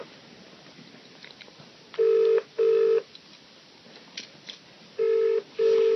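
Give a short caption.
British telephone ringing tone on an outgoing call from a mobile phone.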